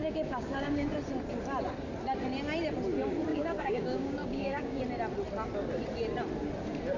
Brugge, België - Guided tour of Bruges
Guided tour of the Brugge city near the Mozarthuys. Very much tourists and a lot of guides showing the way with colourful umbrellas.